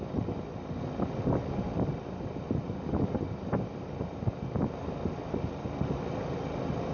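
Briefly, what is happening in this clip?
Outdoor unit of a 2012 Rheem 4-ton heat pump running in cooling mode.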